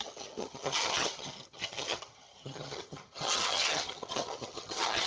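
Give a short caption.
Cardboard being handled and folded, as when a card storage box is put together.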